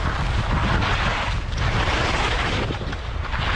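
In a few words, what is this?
skis on snow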